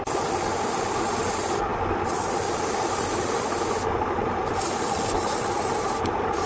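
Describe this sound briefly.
Hand-held turning chisel cutting a spinning wooden blank on an electric wood lathe: a continuous rough scraping and shaving.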